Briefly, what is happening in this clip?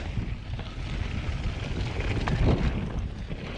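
Wind buffeting the microphone of a mountain biker's action camera, over the rumble and crunch of knobbly tyres rolling fast down a loose dirt-and-gravel trail. A few short, sharp high-pitched sounds cut through.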